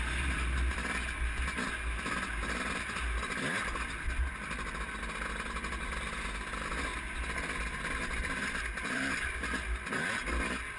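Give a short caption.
Honda CR250R 250cc two-stroke single-cylinder dirt bike running at speed along a dirt track, mixed with wind noise, with a few sharp knocks from bumps.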